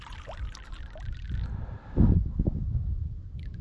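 Lake water sloshing and trickling around a rainbow trout held in the shallows, with a few small drips and a low thump about two seconds in.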